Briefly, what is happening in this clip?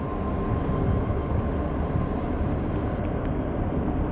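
Cruise ferry Silja Serenade passing close by: a steady low rumble from its engines and propellers.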